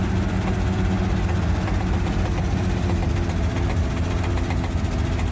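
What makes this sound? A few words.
truck engine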